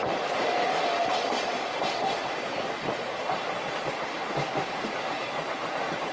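Steam-hauled 12-series passenger coach rolling along the track, its wheels clicking irregularly over rail joints under a steady running rumble, heard from inside the coach.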